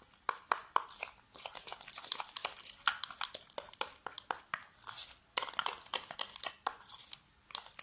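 Spoon stirring a thick paste of gram flour, yogurt and turmeric in a glass bowl: quick, irregular clicks and scrapes of the spoon against the bowl, with the soft squish of the paste.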